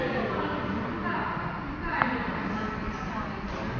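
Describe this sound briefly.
Indistinct voices of people talking in the background over a steady low rumble.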